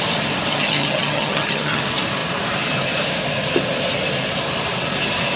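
Air Tractor 502 crop duster's Pratt & Whitney PT6A turboprop running steadily at ground idle, a constant turbine whine over the propeller's rush.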